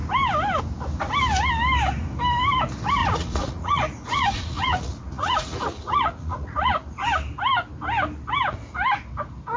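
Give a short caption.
A tiny beagle puppy whimpering and squeaking over and over in short, wavering high-pitched cries.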